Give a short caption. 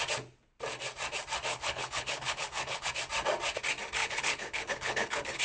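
Sandpaper on a hand-held wooden block rubbed rapidly back and forth over dried filler on a metal post box, a steady fast scratching.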